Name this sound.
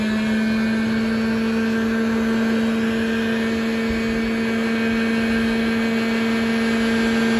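heat gun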